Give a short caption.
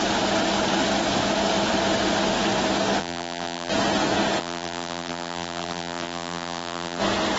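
Fishery lake aerator running: a steady mechanical hum over an even hiss.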